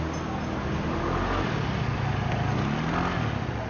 Gongyuan St., Sanchong Dist., New Taipei City - Walking through the traditional market
Walking through the traditional market, Traffic Sound
Sony Hi-MD MZ-RH1 +Sony ECM-MS907
New Taipei City, Taiwan, February 2012